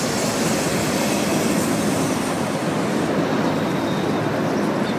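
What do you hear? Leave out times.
Formation of military aircraft flying overhead, a steady rushing engine noise.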